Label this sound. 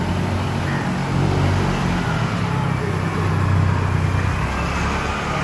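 vehicle engine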